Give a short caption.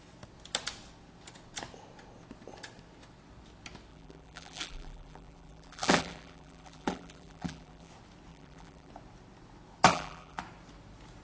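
Plastic snap clips of an Acer TravelMate 7520 laptop's top cover clicking loose one after another as the cover is pried off the base. The sharp snaps are spread irregularly.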